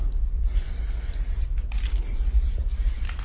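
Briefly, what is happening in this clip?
Aerosol spray-paint can spraying: several short bursts of hiss.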